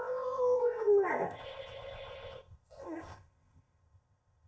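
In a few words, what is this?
husky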